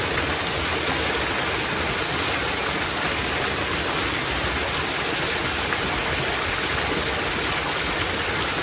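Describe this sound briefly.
Pond water draining out through a dug trench, running and splashing steadily past the backhoe bucket as the pond empties.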